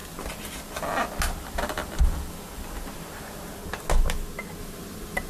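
A laptop being handled on a workbench: scattered clicks and light knocks, with two louder thuds about one and a half and three and a half seconds in as it is turned over and set down.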